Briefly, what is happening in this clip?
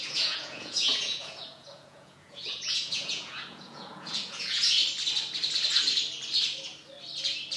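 A flock of house sparrows chirping continuously, with many overlapping high chirps. The chirping thins out briefly a few times.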